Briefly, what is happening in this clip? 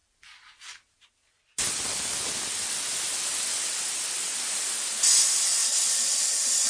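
Sandblasting rust off an old steel cleaver.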